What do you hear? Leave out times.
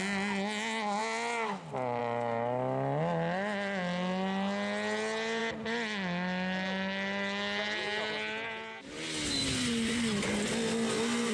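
Rally cars driven hard on a gravel stage, one after another: engines revving high and dropping away repeatedly through gear changes and lifts off the throttle.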